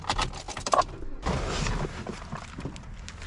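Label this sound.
thump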